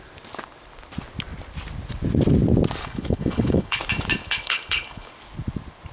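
Footsteps crunching on sandy, gravelly ground, heaviest about two to four seconds in, followed by a run of light metallic clinks about a second long.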